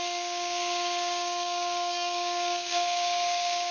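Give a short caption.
A CNC router spindle cutting small parts out of aluminum sheet on a vacuum hold-down table. It makes a steady whine of three even tones over a loud, high hiss.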